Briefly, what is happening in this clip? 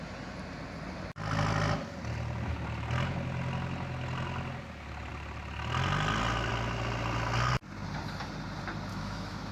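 Backhoe loader's diesel engine running.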